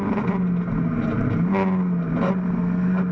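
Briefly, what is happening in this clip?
Mid-mounted four-cylinder engine of a Mk1 Toyota MR2 race car under racing load, heard from inside the stripped cabin.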